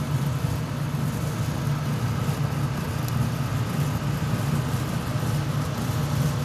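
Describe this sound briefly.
Steady low hum of city background noise, even throughout.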